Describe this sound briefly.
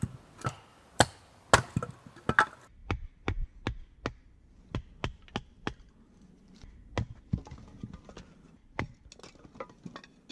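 Wooden baton knocking a blade down through sticks to split kindling.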